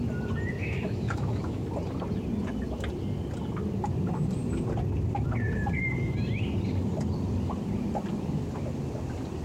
small microphones hidden between the boards of the bridge - to hide from strong wind